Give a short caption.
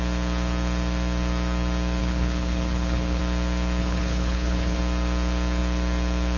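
Steady electrical mains hum with a stack of unchanging overtones and a constant background hiss. There is no sound of the steam locomotive: the film is silent.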